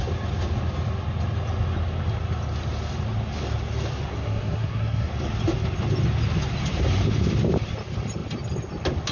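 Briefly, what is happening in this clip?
Diesel dump truck engines running while the tipper bed is raised and a load of rock and soil is dumped.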